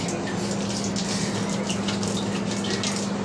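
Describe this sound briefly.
Water running steadily, as from a tap.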